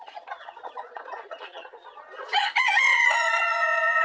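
Bantam hens clucking, then about two and a half seconds in two bantam roosters crow together, long held crows overlapping one another.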